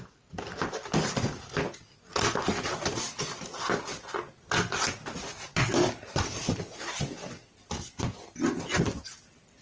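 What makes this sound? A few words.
paper punch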